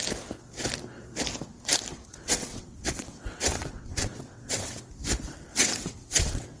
Sound effects > Human sounds and actions
FEETHmn-MCU Footsteps, On Grass Nicholas Judy TDC
Footsteps on grass.